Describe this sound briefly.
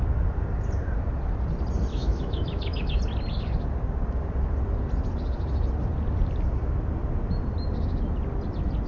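Small songbirds chirping and trilling in several short quick bursts, faint, over a steady low rumble.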